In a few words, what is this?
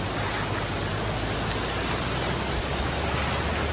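insect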